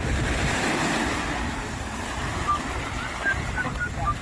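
Small waves washing up on a sandy beach and around rocks, the hiss of one wave swelling just after the start and fading over the next second. Wind rumbles on the microphone, and a few short high chirps come in the second half.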